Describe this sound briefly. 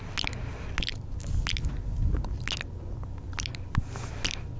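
Close-miked ASMR kisses, the lips pressed right against a handheld Tascam recorder.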